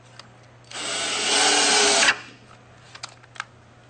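A 19.2-volt cordless drill driving a screw into a cedar log. It runs steadily for about a second and a half, then stops abruptly. A couple of light clicks follow.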